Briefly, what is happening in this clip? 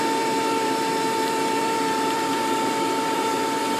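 Okuma & Howa ACT-3 CNC lathe running with its turret carriage traversing along the Z axis.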